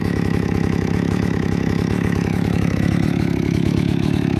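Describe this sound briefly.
McCulloch President two-stroke chainsaw idling steadily.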